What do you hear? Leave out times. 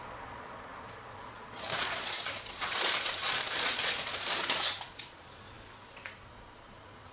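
Kimchi quesadilla sizzling in a frying pan, in two loud hissing stretches, with a few clicks and knocks of the spatula and pan.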